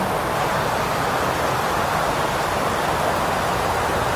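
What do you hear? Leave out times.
Artificial waterfall: a broad sheet of water pouring down a sloped wall and splashing into the pool below, a steady, even rush of water.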